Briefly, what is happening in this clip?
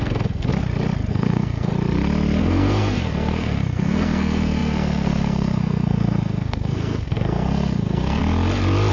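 2017 Honda Grom's single-cylinder 125 cc engine, breathing through an Arrow X-Kone exhaust, being ridden off-road: revs climb and drop back again and again.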